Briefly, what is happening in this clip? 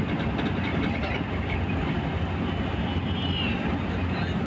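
Steady engine rumble and road noise of a Volvo coach heard from inside the cabin while it drives at highway speed.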